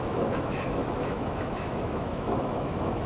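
Stockholm metro train running on the rails: a loud, steady rumble broken by irregular wheel clacks over the track.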